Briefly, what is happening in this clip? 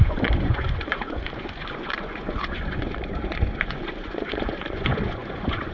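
Ambient water noise heard underwater: a dull, even wash with many faint scattered clicks.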